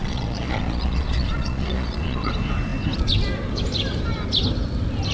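Small birds chirping repeatedly in short, high calls over a steady low outdoor rumble, with a brief click right at the start.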